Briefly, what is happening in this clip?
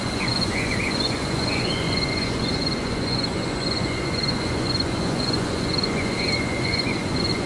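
Forest ambience: a steady chorus of insects.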